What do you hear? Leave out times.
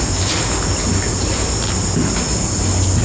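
Crickets chirring in a steady, continuous high-pitched night chorus, with a few faint knocks scattered through it.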